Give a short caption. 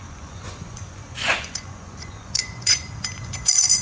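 Small metal hardware clinking as it is handled.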